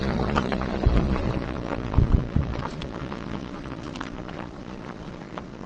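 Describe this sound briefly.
A Daihatsu Gran Max campervan passes close by and drives off up a gravel track.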